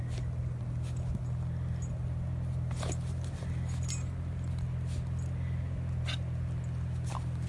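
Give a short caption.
A steady low hum runs throughout, with scattered light crunches and clicks over it.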